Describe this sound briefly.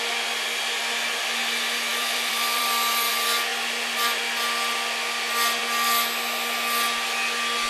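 Table-mounted router running steadily while a wooden guitar-neck blank is pushed over the bit, cutting a channel for a carbon fiber stiffening rod.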